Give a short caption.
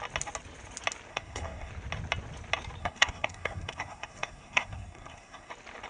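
Mountain bike coasting down a rocky descent, rattling with dense, irregular clicks and knocks as it rides over the rock.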